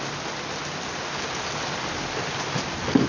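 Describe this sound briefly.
Rain falling on a wet paved courtyard floor, a steady splashing hiss of drops on concrete.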